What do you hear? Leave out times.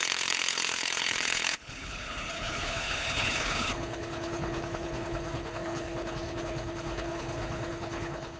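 UH-1Y Venom helicopter cabin noise through the open gunner's door, cut together with GAU-17/A minigun fire in rapid continuous strings.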